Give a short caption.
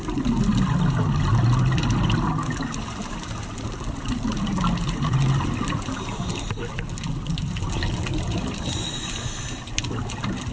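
Underwater gurgling of a scuba diver's exhaled bubbles rushing past the camera.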